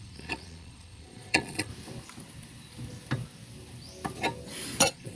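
Metal hand tools clinking and knocking as they are handled on the ground: a series of separate sharp metallic clinks, some ringing briefly, the loudest about one and a half seconds in and near the end, with scraping between them.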